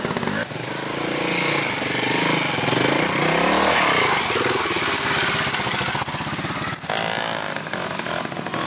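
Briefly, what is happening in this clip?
Trials motorcycle engines revving in short bursts, the pitch sweeping up and down as the throttle is blipped to climb over rocks and roots.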